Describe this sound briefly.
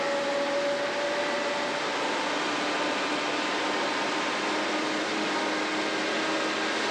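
Brill Model 75 railcar running along the track, heard from inside its cab: a steady drone of engine and running noise.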